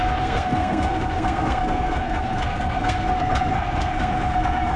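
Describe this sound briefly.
Boat engine running steadily under way, a constant whine over a low rumble with a continuous light rattle.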